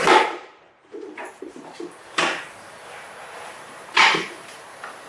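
Plastic toy dump truck knocking and clattering on a hard floor as a baby monkey pushes and climbs on it: three sharp knocks about two seconds apart, the first and last the loudest, with a few lighter knocks between.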